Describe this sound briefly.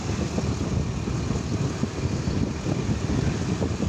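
Wind buffeting the microphone over the running engine of the vehicle carrying the camera as it rides along a street, with passing traffic.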